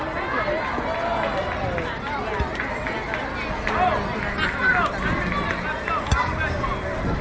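Several spectators chattering indistinctly, their voices overlapping, with a couple of faint knocks.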